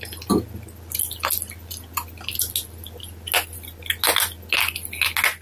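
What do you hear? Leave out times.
Crisp, crunchy biting and chewing close to the microphone: many sharp crackles at irregular intervals, some much louder than others.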